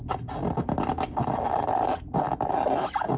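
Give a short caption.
Hands rubbing and squeezing filled latex balloons, a rapid run of rubbing and scraping strokes against the rubber.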